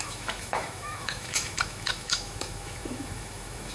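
A series of sharp, irregular clicks, about eight in the first three seconds, over a faint low hum.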